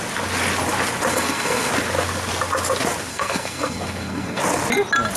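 Nylon tent rainfly rustling as it is pulled over a dome tent, with light clicks and clinks throughout and a sharper knock near the end.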